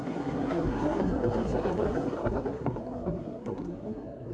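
J94 saddle tank steam locomotive and its train of brake vans running along the track: a dense, steady train noise with scattered clicks, growing louder over the first couple of seconds and easing toward the end.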